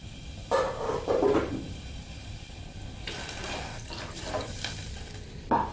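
Pot of soup simmering on a gas stove with a steady hiss, while a utensil stirs and scrapes in the pot about half a second in and again midway. A sharp click about five and a half seconds in, after which the hiss stops abruptly.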